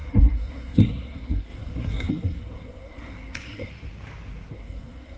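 Footsteps on a wooden gym floor: four dull thuds in the first two and a half seconds, with brief shoe squeaks and one sharp click about three and a half seconds in.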